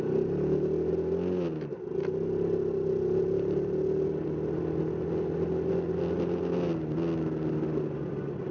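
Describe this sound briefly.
Motorcycle engine ticking over quietly.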